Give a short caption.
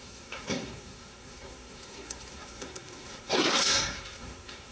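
Heavy truck differential third member being worked out of its axle housing.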